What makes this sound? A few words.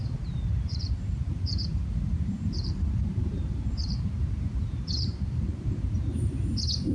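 animal chirps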